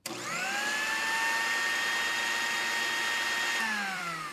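Electric kitchen blender motor switched on, spinning up quickly to a steady high whine. It runs for about three and a half seconds, then is switched off and winds down with falling pitch.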